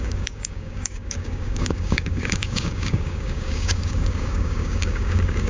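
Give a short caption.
Scattered clicks, knocks and scrapes as a loosened steering column and its trim are shifted by hand.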